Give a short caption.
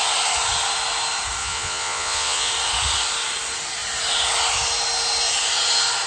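One-step hot air brush (hair dryer brush) running steadily.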